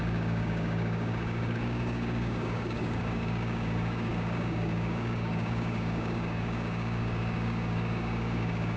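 4x4 truck's engine running steadily as it drives along, heard from inside the vehicle.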